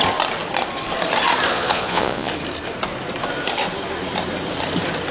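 Hardcourt bike polo play: scattered sharp clacks and knocks of mallets striking the ball, each other and the bicycles, over a steady background hiss.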